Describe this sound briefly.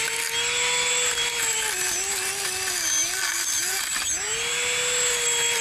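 Homemade weed cutter driven by a drone motor with a 3D-printed blade, running with a steady high whine. The whine's pitch sags and recovers as the blade bites into dry grass.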